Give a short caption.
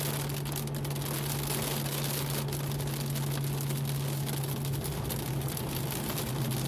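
Porsche 991.1 Carrera's flat-six engine running at a steady cruise, heard inside the cabin.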